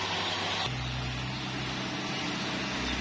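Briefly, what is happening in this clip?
Yanmar YH700 crawler combine harvester running steadily, its diesel engine and threshing machinery working while it harvests rice in a flooded paddy.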